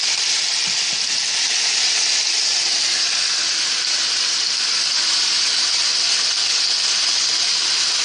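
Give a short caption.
Pork sizzling in a frying pan, a steady hiss throughout.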